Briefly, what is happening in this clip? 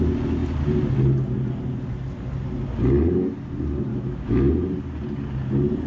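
Low-slung sports car's exhaust running at low revs as it creeps past and pulls away, swelling and easing in uneven surges with the throttle.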